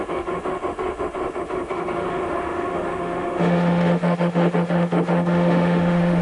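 Steady machine hum with a fast pulsing flutter, jumping louder about three and a half seconds in: a servo-hydraulic fatigue testing machine running.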